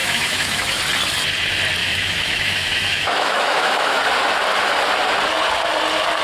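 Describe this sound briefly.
Battered whole chickens deep-frying in a wok of hot oil: a loud, dense sizzling and crackling.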